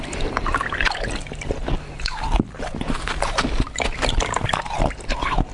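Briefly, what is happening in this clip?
A chunk of ice being bitten and crunched in the mouth, close to a clip-on microphone: a rapid, irregular run of sharp cracks and crackles.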